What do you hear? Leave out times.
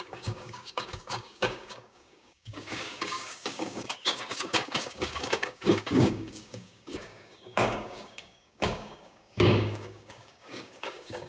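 Hands working on an old wooden speaker cabinet: irregular rubbing and scraping of cords against the wood as they are untied and cut away, with a few sharp knocks of the box on the surface.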